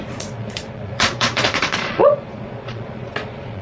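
Two dice rolled onto a paper game board on a tabletop, clattering in a quick run of clicks about a second in that come closer together and fade as the dice settle.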